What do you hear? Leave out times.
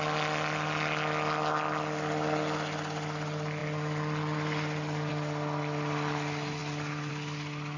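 Homemade ultralight helicopter in flight, its engine and rotor making a steady droning hum.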